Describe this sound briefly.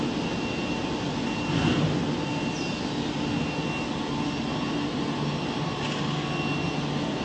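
1500 mm cast stretch film production line running: a steady machine hum with several held tones from its motors and winder.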